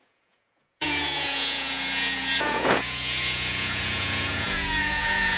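Angle grinder with a cut-off disc cutting sheet steel: it begins suddenly after a second and a half of silence, then runs steadily with a high motor whine over the loud hiss of the disc biting the metal.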